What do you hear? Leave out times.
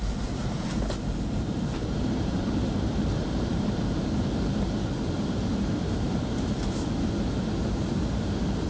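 Cabin noise of a Boeing 737-700 landing and rolling out on the runway, heard from a window seat over the wing: a steady, loud rumble of its CFM56 engines, rushing air and wheels on the runway.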